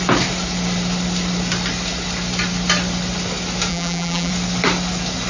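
Bacon starting to fry in lard and a little oil, with a few scattered pops and ticks of spitting fat, the sharpest about five seconds in, over a steady low hum.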